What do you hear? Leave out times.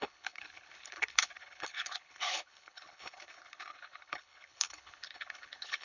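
Scattered small clicks, scrapes and metallic rattles of a screwdriver and loose screws being handled while the analog board is unscrewed from a Macintosh Classic's metal chassis.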